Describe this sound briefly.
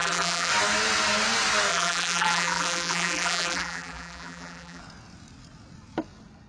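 Electric angle grinder with a sanding disc sanding a flat wooden panel, its motor whine wavering as the disc is pressed into and moved across the wood.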